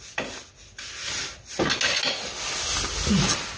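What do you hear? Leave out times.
Hand work on a manual-transmission shift linkage: scattered clicks, knocks and rubbing of parts being fitted and clipped into place, with pauses between.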